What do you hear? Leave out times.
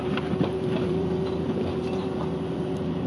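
Cat 305.5E2 mini excavator's diesel engine running under working load, its note swelling and easing in long stretches as the hydraulics dig and swing.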